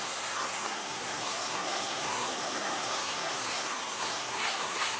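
Steady rushing hiss of a fire hose's water stream spraying onto a burning house.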